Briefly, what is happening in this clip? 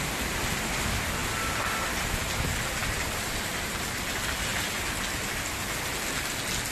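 Steady rain falling on a wet terrace and the awning overhead, with scattered drops clicking on nearby surfaces.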